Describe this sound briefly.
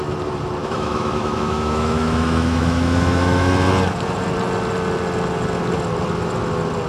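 Yamaha DT200R's two-stroke single-cylinder engine under way.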